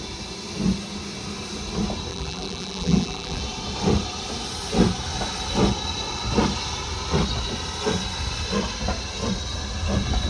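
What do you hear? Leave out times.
Steam locomotive starting away with a train.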